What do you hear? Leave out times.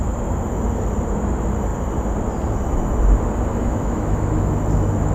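Steady, high-pitched drone of insects over a low rumble.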